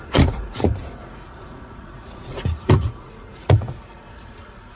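A handful of sharp knocks and thumps inside a vehicle, the two loudest about half a second in and about three seconds in, over a low background hum.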